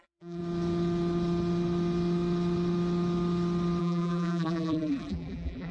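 Yamaha RXZ 135's single-cylinder two-stroke engine held at high revs with a steady note. About four and a half seconds in, the revs drop away fast and the note dies, shown as the engine seizing.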